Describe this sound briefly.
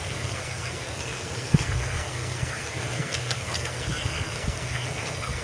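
A large flock of broiler chickens peeping and chirping: many short, scattered falling calls over a steady low machinery hum.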